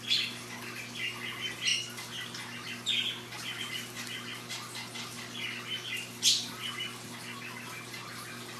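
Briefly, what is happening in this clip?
Scarlet macaw preening.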